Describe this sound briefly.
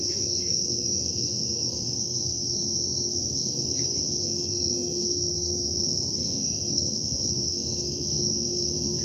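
A steady high-pitched insect chorus, with shorter, lower chirps starting and stopping throughout. Beneath it runs a low, steady rumble with a faint hum, the industrial production noise the uploader complains of as a disturbance.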